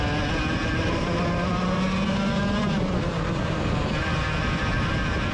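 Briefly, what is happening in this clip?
Vortex VLR 100cc two-stroke kart engine at racing speed, heard onboard. Its pitch climbs steadily on the straights and drops off sharply several times as the kart slows for corners.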